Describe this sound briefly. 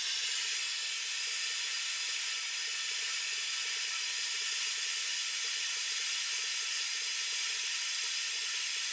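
Steady hiss of compressed air through a Mityvac MV7300 pneumatic vacuum brake bleeder, pulling air and brake fluid out of the lines through a hose on the caliper's bleeder screw.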